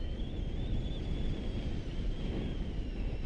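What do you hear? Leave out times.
Wind buffeting the microphone of a camera carried through the air on a tandem paraglider flight.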